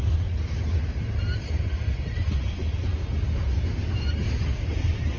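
A CSX freight train's open-top hopper cars rolling past on the track, a steady low rumble of wheels on rail.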